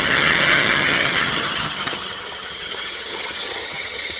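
Blackbox purple smoke torch hissing steadily as it burns and pours out thick smoke. The hiss is louder for the first two seconds, then settles fainter.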